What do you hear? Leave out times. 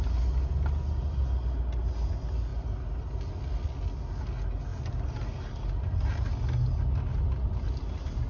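Mercedes-Benz car driving, its engine and road noise a low rumble heard inside the cabin, swelling and easing a few times.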